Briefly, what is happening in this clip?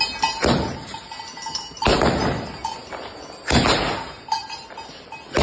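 Diwali firecrackers firing.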